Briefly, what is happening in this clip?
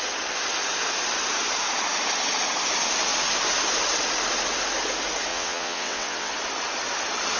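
Steady rushing and splashing of water on a flooded street, as cars drive through water covering the road.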